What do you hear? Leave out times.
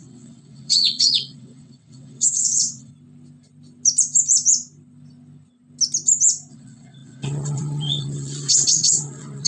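Kolibri ninja sunbird singing in full voice: rapid clusters of thin, high chirps and quick downward-sweeping notes. A low steady hum runs underneath.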